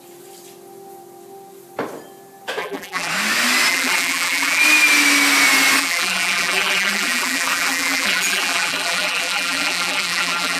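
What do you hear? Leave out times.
Countertop blender puréeing boiled cauliflower and stock into soup.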